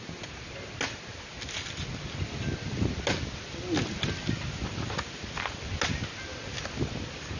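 Four sharp chopping strikes with a blade, about two and a half seconds apart, with a few fainter knocks between them.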